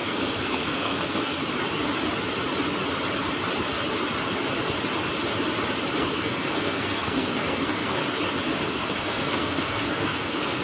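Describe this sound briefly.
Small waterfall pouring over boulders into a rock pool: a steady rush of falling water.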